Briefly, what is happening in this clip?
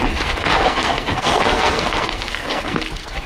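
Mountain bike rolling down a dirt trail: tyres crunching over loose ground and rocks, with a steady run of small clicks and rattles.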